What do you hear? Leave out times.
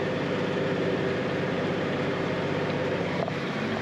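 New Holland tractor's diesel engine running steadily under load from inside the cab, pulling a disc cultivator through the soil.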